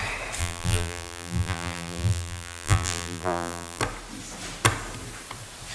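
Scattered handling sounds as paper ballots are handed out around the tables: about six sharp knocks and clicks, some with a dull thud, and brief rustling between them.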